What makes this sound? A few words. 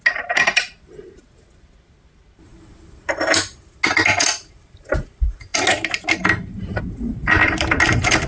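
metal parts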